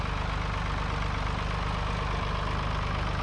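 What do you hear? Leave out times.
Ford 3000 tractor's 2.9-litre three-cylinder diesel engine running steadily while pulling a two-furrow mounted plough through the soil.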